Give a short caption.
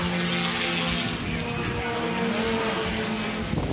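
Race car engines running on the track.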